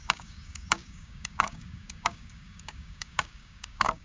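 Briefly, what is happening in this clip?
Wood being chopped with a blade.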